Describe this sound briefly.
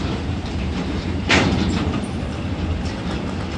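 Railway ballast hopper wagons rolling slowly along the track in a steady rumble. A few sharp metallic clanks from wheels and couplings stand out.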